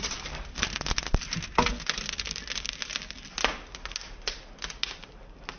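Wood fire crackling in a brick fireplace, with irregular sharp pops and snaps from the burning logs.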